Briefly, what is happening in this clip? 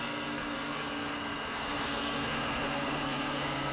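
Hermit 145 V2 micro quadcopter's electric motors and propellers in flight, a steady multi-toned whine picked up by the onboard camera.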